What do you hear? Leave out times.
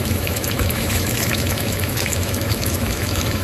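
Cream sauce simmering in a skillet while a plastic spoon scoops and ladles it over chicken breasts, with a few small sharp clicks. A steady low hum runs underneath.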